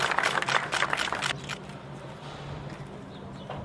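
Camera shutters clicking rapidly and irregularly, dying away about two seconds in, over a faint steady low hum.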